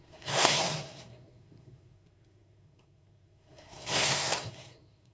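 Brother 950i knitting machine carriage pushed across the needle bed twice, each pass a brief rushing clatter of about a second, about three and a half seconds apart, knitting one row per pass.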